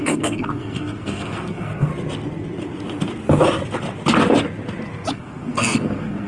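African grey parrot chick moving about in a cardboard box lined with wood shavings: irregular short scratching and rustling sounds, loudest around the middle.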